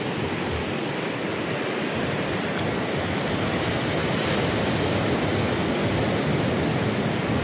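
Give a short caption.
Steady wash of ocean surf breaking on the reef, with wind on the microphone.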